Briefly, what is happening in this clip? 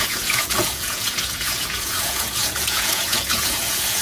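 Kitchen tap running steadily into a glass bowl of water in a stainless steel sink while hands swish and rinse bunches of garlic chives.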